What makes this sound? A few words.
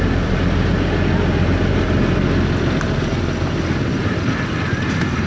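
engine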